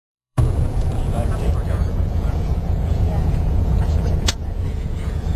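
Steady low rumble of a coach's engine and road noise, with one sharp slap of a hand on a sleeping person's face about four seconds in.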